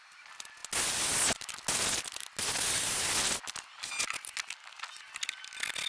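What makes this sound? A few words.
circular saw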